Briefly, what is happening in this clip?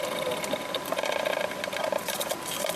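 Small parts of a CNC machine being handled and fitted by hand: scattered clicks and light rattles.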